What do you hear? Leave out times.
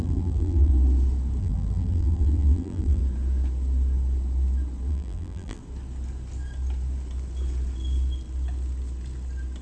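Wind rumbling on the microphone.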